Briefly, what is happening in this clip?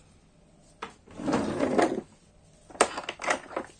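Handling noise from gloved hands turning a Daiwa Seiko Coronet 5 reel's side plate.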